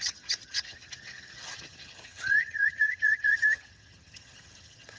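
A person whistling to call puppies: one rising note, then a quick run of six short chirping whistles. Four quick high clicks come just before it.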